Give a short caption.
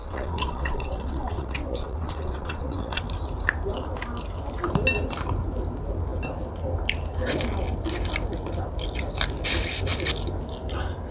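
A person chewing and biting shrimp close to a clip-on microphone, with many small wet clicks and smacks of the mouth, over a steady low hum.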